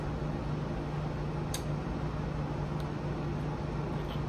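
Steady low mechanical hum of room machinery such as a fan or air-conditioning unit, with a few faint short clicks.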